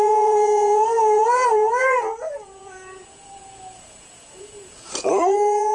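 Alaskan Malamute howling: one long, steady note that starts to waver up and down in pitch and breaks off about two and a half seconds in. After a pause of roughly two and a half seconds, a new howl sweeps up from low and settles on one held note.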